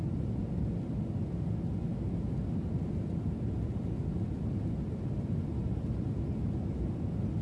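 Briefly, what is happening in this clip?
Steady low roar of a jet airliner cabin in cruise flight: engine and airflow noise, even throughout with no change.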